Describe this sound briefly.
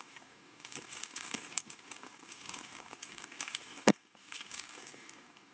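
Footsteps crunching through dry leaves and brush, with twigs and branches rustling, crackling and snapping irregularly.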